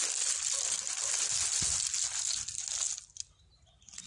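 In-shell pistachios pouring from a plastic snack bag onto a flat wooden woomera: a dense rattle of shells on wood with the bag crinkling, tailing off about three seconds in.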